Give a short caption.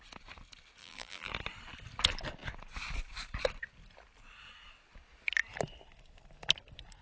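Sea water sloshing and splashing against a GoPro camera housing held at the water surface, with many sharp knocks and a low rumble as the camera bobs in and out of the water.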